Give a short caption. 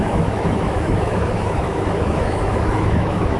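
Car ferry's engines running loud under a rumbling, grinding din as the boat maneuvers into its landing slip.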